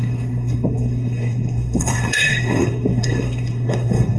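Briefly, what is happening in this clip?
A fork clinking and scraping against a bowl and dishes during a meal, in scattered small clicks over a steady low hum.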